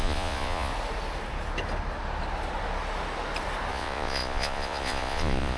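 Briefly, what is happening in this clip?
Heavy rotator tow truck's diesel engine running steadily at idle.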